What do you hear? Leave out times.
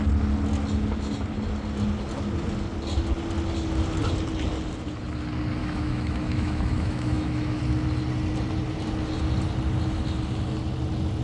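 A motor running steadily over a low rumble.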